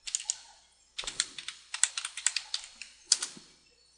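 Typing on a computer keyboard: a couple of keystrokes, then a quick run of about a dozen keystrokes over two seconds, with one louder key stroke near the end.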